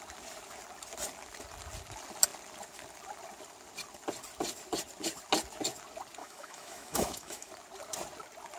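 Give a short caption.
Small rocky forest stream running and rippling over stones.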